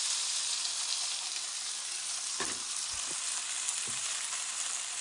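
Marinated steak pieces sizzling in a thin layer of hot oil in a frying pan, a steady hiss, with a few light knocks about halfway through.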